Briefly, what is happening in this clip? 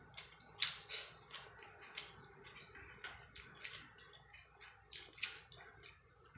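Eating by hand: fingers mixing rice and fish curry on a plate, making faint, irregular small clicks.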